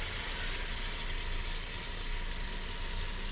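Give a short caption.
Chicken and potato curry sizzling steadily in a pot on the stove.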